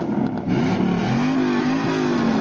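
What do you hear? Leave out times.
Chevrolet Camaro SS V8 revved hard again and again through an aftermarket exhaust, the engine pitch sweeping up and falling back several times.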